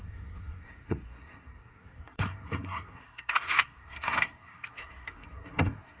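Metal hand tools clinking and knocking against the exhaust manifold bolts as they are undone: a handful of short, scattered metallic clanks over a low background.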